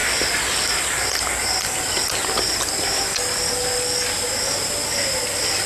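An insect chirping steadily at about three high chirps a second, with a few sharp clicks over it.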